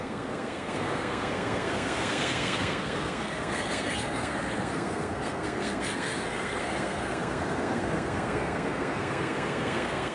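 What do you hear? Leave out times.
Ocean surf breaking and foaming white water washing around the wading angler.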